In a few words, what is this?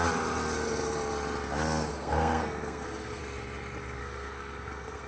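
dirt bike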